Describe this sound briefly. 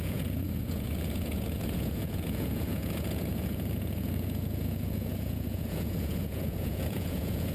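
Cruiser motorcycle engine running steadily at cruising speed, a continuous deep low rumble, with other motorcycles riding close by in a group.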